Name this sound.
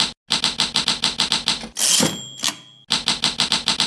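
typewriter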